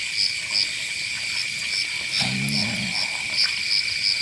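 Night insect chorus: a steady high drone with short chirps repeating about two or three times a second above it. A brief low hum comes in about two and a half seconds in, and there is a single click near the end.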